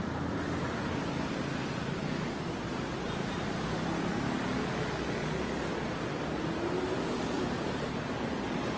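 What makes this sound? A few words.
traffic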